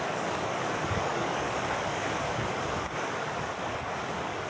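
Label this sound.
ocean waves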